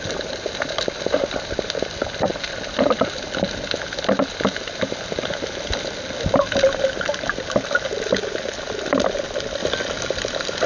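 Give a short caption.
Underwater sound: a steady crackle with many scattered sharp clicks, and a few gurgling bursts of bubbles.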